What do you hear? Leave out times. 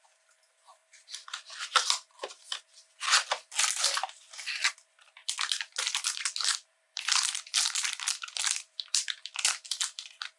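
Hands handling and opening a cardboard blind box.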